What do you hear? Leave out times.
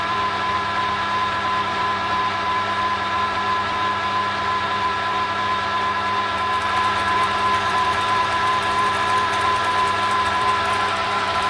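Metal lathe running steadily, its headstock gearing giving a constant whine over the spinning chuck and workpiece.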